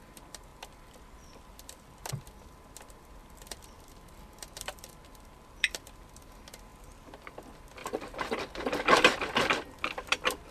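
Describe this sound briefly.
Laminate flooring boards and the light pod beneath the tyre creaking and cracking, scattered single sharp cracks as the van's weight is let down onto them.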